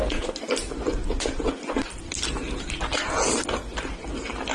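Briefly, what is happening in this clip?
A person biting into and chewing a slice of cheese pizza, close to the microphone: a string of irregular sharp clicks and chewing noises.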